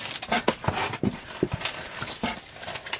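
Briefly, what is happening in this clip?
Costume jewelry, beads and metal pieces, clinking and rattling in irregular small clicks as it is handled and sorted.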